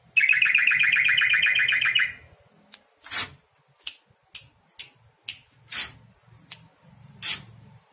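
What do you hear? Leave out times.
Caged trucukan (yellow-vented bulbul) singing.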